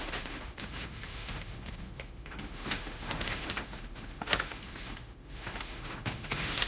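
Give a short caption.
Rustling and scattered soft clicks of handling noise in a small room, over a steady low hum.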